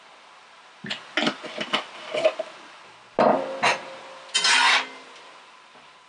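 A few short rasping strokes, then a sharp knock with a brief ring about three and a half seconds in, followed by a long scrape of a utensil stirring vegetables in a cast iron skillet.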